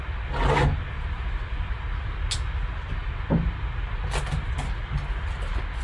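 Gloved hands handling a shrink-wrapped trading-card box: a swishing slide about half a second in, then scattered light clicks and knocks as the box is lifted and tipped, over a low steady hum.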